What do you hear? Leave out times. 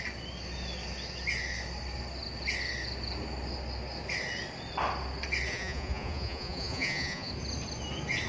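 Squirrel alarm-calling at a cat.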